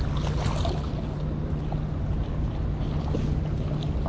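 A hooked steelhead splashing at the surface of the river close in, heard as short scattered splashes over a steady rush of wind on the microphone and moving water.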